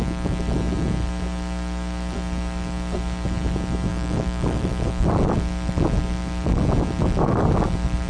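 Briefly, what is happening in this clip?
Steady electrical hum on the nest camera's audio.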